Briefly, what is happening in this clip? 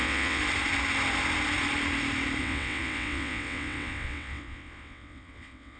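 Honda TRX400EX quad's single-cylinder four-stroke engine running under throttle on a trail ride, its pitch rising and falling as the rider works the throttle.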